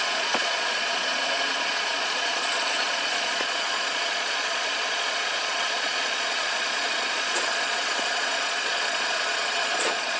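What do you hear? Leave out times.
Metal lathe cutting a C45 steel workpiece under coolant: a steady machining noise carrying several high steady tones.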